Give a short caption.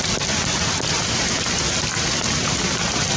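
Rain falling steadily on forest leaves and branches, a dense pattering of many small drop hits.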